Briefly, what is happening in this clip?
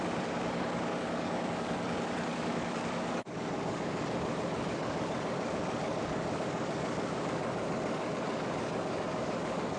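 Winkler+Dunnebier 527 GSV.38 envelope folding machine running, a steady, loud mechanical din with a fast fine rattle from its rollers and drives.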